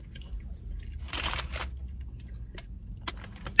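Close-up mouth sounds of chewing a bite of cake pop: a few short wet clicks and smacks, with a breathy rush about a second in, over a low steady hum.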